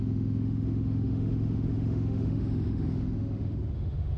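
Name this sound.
motorcycle engine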